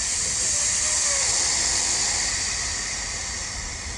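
Air hissing steadily out of a high-pressure rubber lifting airbag as it is deflated to lower a heavy load onto cribbing; the hiss swells about a second in and then slowly fades.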